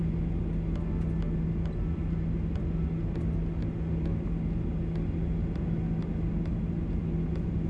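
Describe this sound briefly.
Jet airliner's engines and airframe heard from inside the cabin while taxiing: a steady drone with a strong low hum, even throughout.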